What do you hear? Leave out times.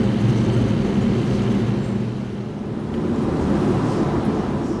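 Kubota RTV 900's three-cylinder diesel engine idling steadily, a low even hum.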